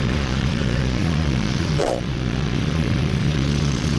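Motor scooter engine idling as a steady low rumble, with one sharp click about two seconds in.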